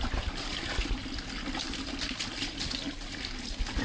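Water poured from a mug over a wet Labrador's back, trickling and splashing onto a concrete floor, with many small splashes and drips.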